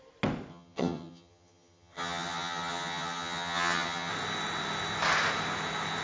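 Two sharp wooden knocks about half a second apart as a CNC-cut plywood gear is handled against the plywood sheet. After a short hush comes a steady low hum with a faint high whine.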